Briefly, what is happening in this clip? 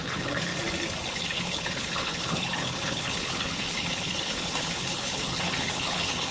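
Flour-coated white snapper frying in a skillet of hot oil: a steady sizzle.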